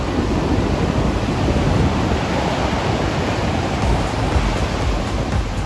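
Atlantic surf breaking and washing ashore, a steady rushing noise that swells slightly in the middle, with wind buffeting the microphone.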